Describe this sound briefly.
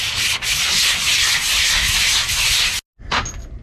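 Hand sanding of a body-filled truck cab door with a sanding sponge: rapid back-and-forth rasping strokes.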